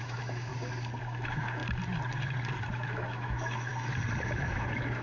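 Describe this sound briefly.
Underwater sound heard through a camera's housing: a steady low hum under a wash of water noise, with a few faint knocks as the diver struggles on the sand.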